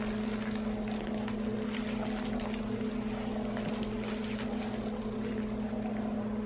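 Steady electric hum from the motor of a baby's Rock 'n Play rocking sleeper, with light rustling of tissue paper as the bag is handled.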